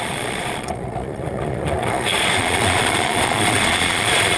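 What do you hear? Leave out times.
Wind rushing over a helmet-mounted camera as a skydiver's parachute canopy dives in a swoop.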